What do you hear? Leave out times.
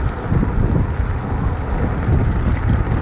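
Wind buffeting the microphone and road rumble from an electric scooter riding at speed, with a faint wavering high whine that comes and goes.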